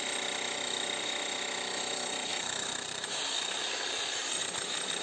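DCK 11 kg electric demolition hammer running steadily, its chisel bit breaking up a concrete slab.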